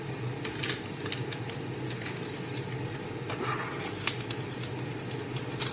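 Crinkling and small clicks of a foil-wrapped stock cube packet being opened and items handled in a kitchen cupboard, with one sharp click about four seconds in, over a steady low hum.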